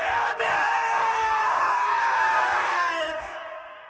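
A man's long, drawn-out yell of "Damn it!", a cry of frustration held for nearly four seconds. The pitch slowly falls, and the yell fades away near the end.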